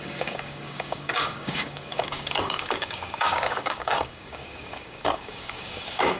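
Plastic meat grinder being put together: the cutting blade, metal grinding plate and threaded plastic ring knocked and clicked into place on the head. Scattered clicks, with a loud cluster of knocks near the end.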